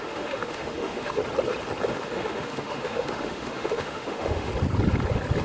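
Tidal floodwater flowing, a steady rush of water. From about two-thirds of the way in, wind rumbles on the microphone.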